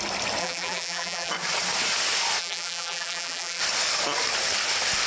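Tomato paste sizzling in hot oil in an aluminium kadai as it is stirred in with a spatula: a steady frying hiss.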